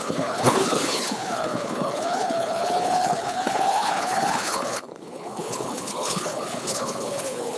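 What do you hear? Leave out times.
Electric motor of a slot car whining as it laps the track, its pitch rising and falling as the car speeds up and slows through the corners. There are a few sharp knocks.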